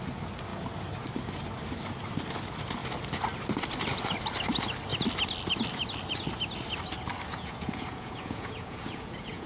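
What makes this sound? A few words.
horse hooves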